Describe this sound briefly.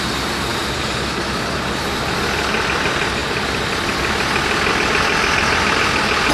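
Emergency vehicles idling, a steady engine noise.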